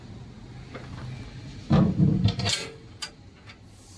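The slide-bolt latch on a small aluminium console storage door is drawn back and the door swung open. A knock and a short run of metallic clicks and rattles come about halfway through, over a low background hum.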